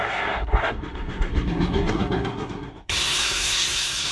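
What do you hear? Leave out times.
NZR Ab-class 4-6-2 steam locomotive Ab 608 running under steam with its train, with rail and steam noise, heard in three short clips with hard cuts between them.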